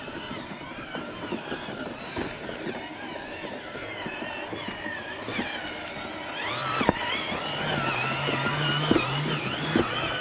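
Electric motors and gearboxes of small radio-controlled scale trucks whining, the pitch wavering up and down with the throttle, with scattered knocks of the trucks over rough ground. About six and a half seconds in, a low hum joins and the sound grows louder.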